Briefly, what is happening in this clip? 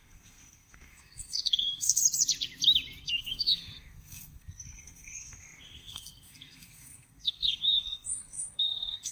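European robin singing: three spells of quick, high, warbling phrases with quiet pauses between them.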